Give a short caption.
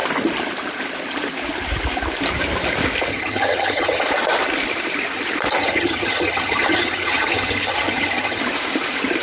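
Crepe batter sizzling in a frying pan over charcoal: a steady soft hiss.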